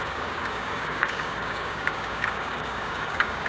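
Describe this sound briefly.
Steady hiss of rain falling.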